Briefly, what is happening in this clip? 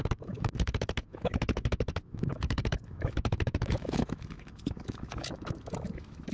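Knocks, taps and scrapes as a sheet of plywood is pushed and tapped into place against a boat's transom and clamped along its top edge.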